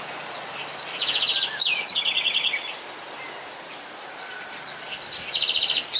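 A songbird singing the same phrase twice, about a second in and again near the end: a fast trill, a short falling note, then another trill. Faint outdoor hiss lies under it.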